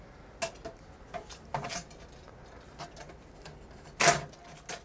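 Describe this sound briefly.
Irregular clicks, taps and knocks of small network devices and their mounting brackets being handled and fitted into a compact equipment rack, with a screwdriver in use.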